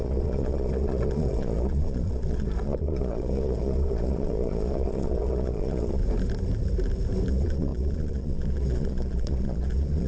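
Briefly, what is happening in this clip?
Steady wind rush and low rumble from a cyclocross bike being ridden off-road.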